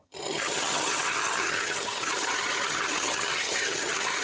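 Coarse sandpaper rubbing on a cork rod handle as it spins on a cork lathe: a steady rasping hiss that starts about half a second in after a brief silence.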